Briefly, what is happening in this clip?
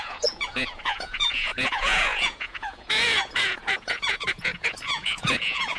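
A mixed flock of waterfowl, ducks and water hens, calling together in many overlapping calls with no break.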